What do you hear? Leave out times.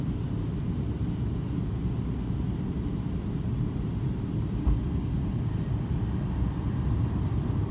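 Steady low rumble of an airliner cabin in flight.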